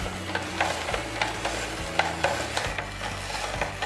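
Hand-cranked plastic spiralizer slicing cherry radishes: a run of crisp, irregular crunching clicks as the blade cuts through the raw radish.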